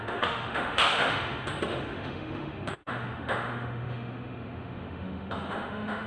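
Table tennis rally: the celluloid ball clicking sharply off bats and the tabletop, irregularly, a few hits a second with short gaps, each hit ringing briefly in the hall.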